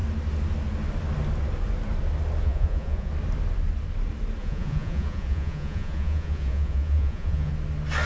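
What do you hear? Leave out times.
Steady low mechanical hum and rumble of a detachable gondola's terminal machinery, heard from inside the cabin as it is carried slowly through the station.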